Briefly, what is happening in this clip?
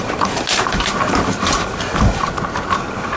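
Irregular clicks and knocks of plastic Playmobil toys being handled and pushed about on a tabletop, a toy car among them, with some rustling of hands.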